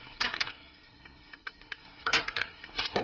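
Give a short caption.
Punch-down tool seating the wires into the insulation-displacement contacts on the back of a Category 3 jack.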